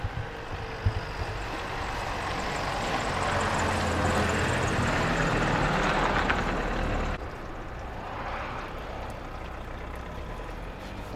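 A motor vehicle passing, its engine and tyre noise growing louder over several seconds and then dropping off sharply about seven and a half seconds in, over a steady low engine hum.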